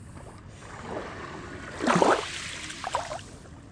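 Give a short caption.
Small waves lapping and washing on a sandy shoreline of a calm sea, with wind on the microphone.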